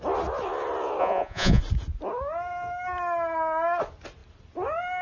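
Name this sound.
pet animal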